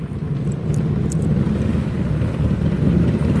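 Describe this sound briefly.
Several motorcycle engines rumbling at low speed as a group of bikes rolls in together, a steady deep rumble that grows slightly louder.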